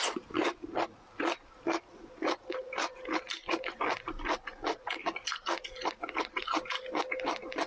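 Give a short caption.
Close-miked eating sounds: chewing.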